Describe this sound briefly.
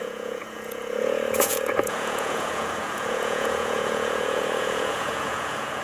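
A small vehicle's engine runs as it is driven over a snowy trail.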